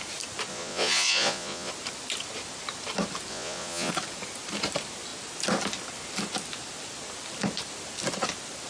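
Fork clicking and scraping against a metal sheet pan as fries are scooped up, with quiet chewing in between. Scattered sharp clicks, the loudest about five and a half seconds in.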